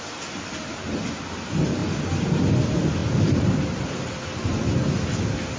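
Thunder rumbling over steady rain: a low roll that builds from about a second in, swells twice and dies away near the end, with the rain's even hiss underneath.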